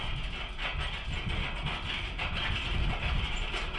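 Old metal farm windmill turning in the wind, its head and gearing rattling irregularly, with wind buffeting the microphone.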